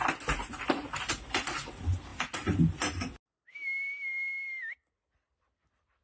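Scrabbling, clicking and rustling with a couple of low thumps as a cat claws its way up fabric curtains. About three seconds in there is one steady high whistle lasting about a second and a half that cuts off suddenly, and then near silence.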